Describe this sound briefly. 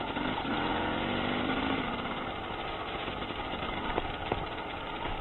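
Dirt bike engine running faintly while riding a trail.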